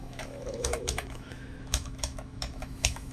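Typing on a computer keyboard: a short run of about eight irregularly spaced keystrokes spelling out a single word, over a faint steady low hum.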